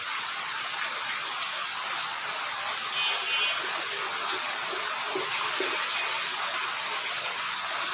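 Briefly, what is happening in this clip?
Steady hiss of room noise, with faint squeaks and scratches of a marker writing on a whiteboard.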